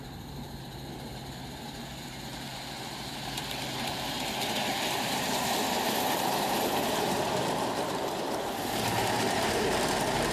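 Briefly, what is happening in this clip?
45 mm gauge garden model train running on the track.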